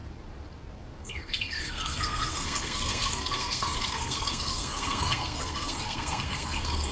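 Kitten urinating into a toilet-training bowl: a faint trickling stream of liquid that starts about a second in and keeps running.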